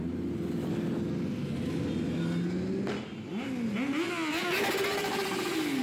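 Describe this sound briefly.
A steady stream of motorcycles riding past one after another, their engines rising and falling in pitch as each bike goes by.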